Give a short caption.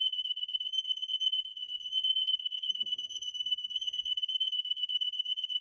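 Domestic singing canary: a few quick runs of repeated notes that step up and down in pitch.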